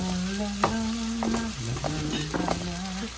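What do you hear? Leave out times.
Dry curry of minced meat and vegetables sizzling in a frying pan while a spatula stirs it, with many sharp clicks of the spatula against the pan. A few low hummed notes come and go.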